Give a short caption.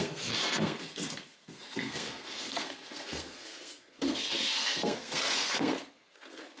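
A long cardboard shipping box being opened and handled: a series of knocks and scrapes as the cardboard lid is lifted off and the contents shift.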